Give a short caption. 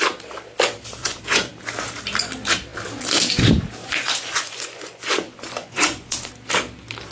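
A large mass of mixed slime studded with foam beads being kneaded and squeezed by hand: irregular wet squelches, pops and crackles, some sharp and loud, coming in quick clusters.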